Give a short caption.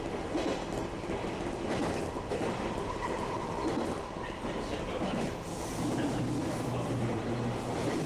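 Running noise inside a JR Kyushu 813 series electric train under way: wheels rumbling and clacking over the rails.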